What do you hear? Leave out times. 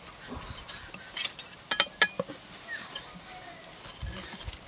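A long steel spatula clinking and scraping against a steel pot and its mesh strainer as boiled amla are scooped out one at a time, a handful of sharp clinks spread through.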